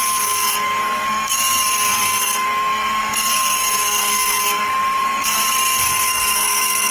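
A 600-watt fish-shocker inverter running on test, giving a steady high-pitched whine, with a higher hiss that cuts in and out about every second.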